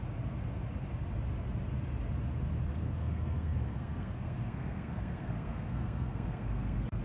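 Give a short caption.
Road noise inside a moving car's cabin: a steady low rumble.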